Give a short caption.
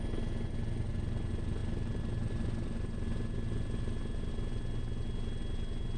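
Bell 412 twin-turbine helicopter in flight, heard inside the cabin: a loud, steady deep rotor and engine drone with a thin high turbine whine.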